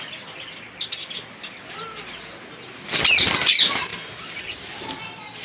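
Indian ringneck parakeets flapping their wings in a sudden flurry about three seconds in, with two shrill calls at the same moment. Faint chirps and small clicks come before and after.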